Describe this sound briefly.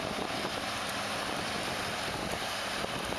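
Combine harvesters running as they cut wheat.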